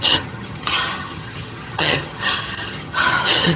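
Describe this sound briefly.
A person crying: several sharp sniffs and gasping breaths.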